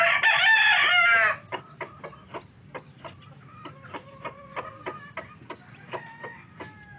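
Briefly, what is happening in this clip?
Roosters crowing repeatedly.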